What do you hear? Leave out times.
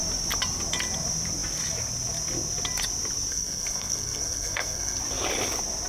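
A steady high-pitched insect drone, with scattered clicks and taps of chopsticks and spoons against steel bowls.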